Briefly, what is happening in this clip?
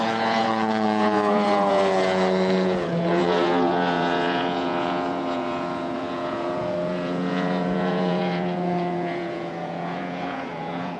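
Large radio-controlled aerobatic model airplane's engine and propeller running through a flying display. The pitch swells and sags with the throttle.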